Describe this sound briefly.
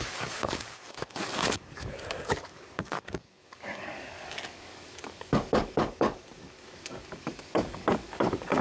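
Hammer beating the cut end of a stone-coated steel roof panel flat to crease it.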